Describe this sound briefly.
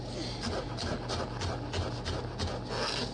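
Chef's knife chopping a red onion on a cutting board: a quick, uneven run of blade taps on the board.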